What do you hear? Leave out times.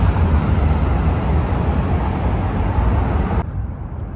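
City street traffic: a car passes close by.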